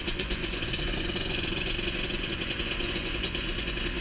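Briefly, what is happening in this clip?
Yamaha Banshee 350's two-stroke parallel-twin engine running while the quad is ridden, heard from on board.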